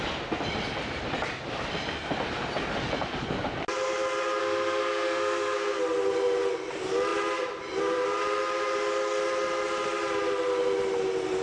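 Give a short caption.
Steam locomotive's chime whistle blowing two grade-crossing signals, each a series of long blasts with one short one, long-long-short-long. Between the signals, the coach's wheels clack and rumble over the rail joints.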